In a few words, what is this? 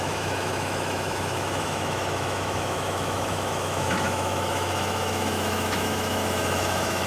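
excavator engine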